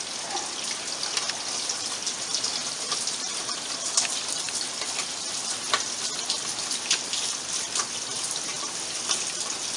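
Steady rain falling, an even hiss with many small drops and drips ticking close by.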